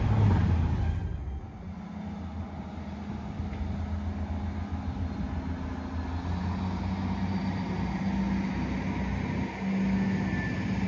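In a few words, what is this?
train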